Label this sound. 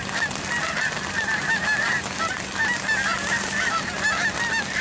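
goose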